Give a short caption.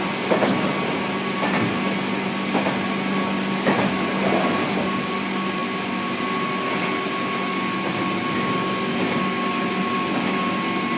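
Running sound inside a JR Kyushu 103 series 1500-subseries electric motor car (KuMoHa 103-1512) between stations: a steady hum from the drive over the rumble of the wheels on the rails.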